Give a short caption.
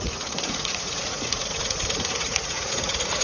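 Hand-pushed seeder rolling along a tilled row.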